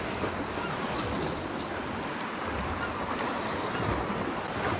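Sea swell washing and breaking against the rocks, a steady rush of surf, with wind buffeting the microphone.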